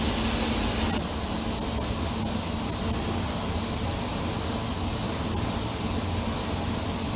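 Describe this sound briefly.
Gravity-feed compressed-air spray gun hissing steadily as it sprays paint onto a car wheel rim.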